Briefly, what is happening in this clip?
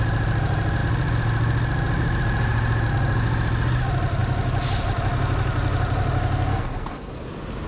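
Ducati Panigale 959's V-twin engine running steadily at an even, low pitch.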